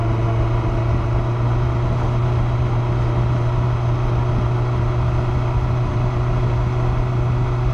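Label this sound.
motorcycle engine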